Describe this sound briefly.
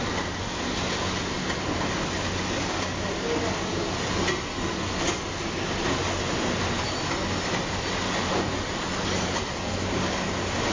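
Screw conveyor for sand and cement running, discharging material from its outlet spout: a steady, even rushing noise over a low electric hum.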